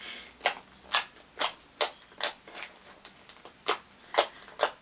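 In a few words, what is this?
slime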